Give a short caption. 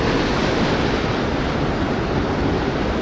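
Turbulent white water rushing and churning below a river weir, a steady, loud, even noise.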